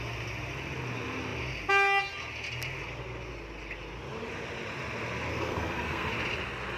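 A vehicle horn gives one short toot about one and a half seconds in, over the steady low running of pickup truck engines.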